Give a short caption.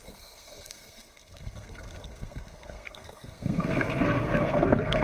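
Underwater sound of a scuba diver breathing through a regulator.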